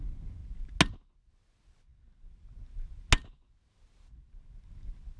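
Two pistol shots, about two and a half seconds apart.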